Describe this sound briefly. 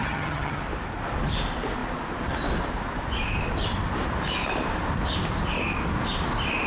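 Town street ambience.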